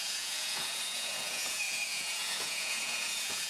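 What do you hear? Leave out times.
Small battery-powered hobby motor and gearbox of a 3D-printed walking robot running steadily: a continuous whirring grind of plastic gears.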